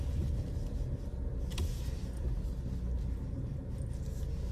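Steady low rumble of a car driving, road and engine noise, with one brief click a little under two seconds in.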